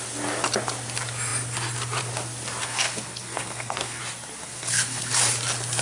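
Handling noise: scattered clicks, taps and short rustles as a handheld camcorder is moved about during a search, over a steady low hum.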